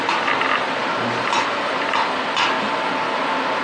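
A handful of sharp clicks and light knocks from handling: one, then a quick run of three small clicks, then three more single clicks spread over the next two seconds, over a steady faint background hiss and hum.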